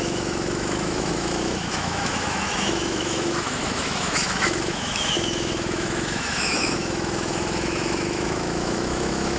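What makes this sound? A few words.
go-kart engine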